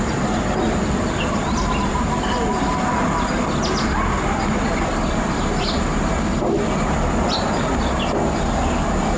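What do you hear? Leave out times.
Tractor engine running steadily.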